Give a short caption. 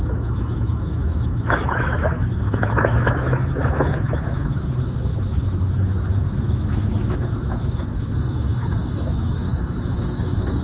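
Steady high-pitched evening insect chorus, a continuous chirring that does not let up.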